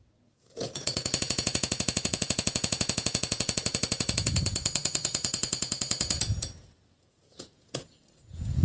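Homemade magnetic door alarm going off as the door is opened: a small DC motor spins a striker against an upturned steel cup, giving a rapid, even metallic rattle with a high ringing tone for about six seconds, then it stops suddenly. Two light clicks and a soft thud come near the end.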